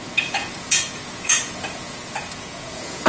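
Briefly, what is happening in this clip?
T-square table saw fence head being handled: a few light metal clicks.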